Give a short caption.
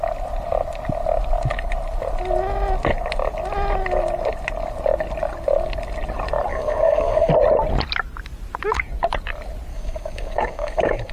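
Underwater camera audio with a steady mid-pitched hum and scattered clicks and knocks.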